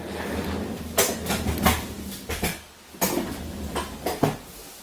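Office chair casters rolling across the floor with a low rumble, broken by several knocks and clatters from a tripod being dragged alongside.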